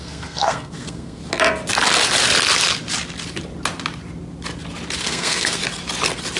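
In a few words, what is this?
paper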